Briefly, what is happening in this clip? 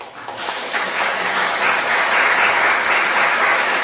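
Congregation applauding.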